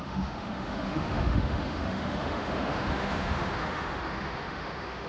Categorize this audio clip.
Sound effects > Vehicles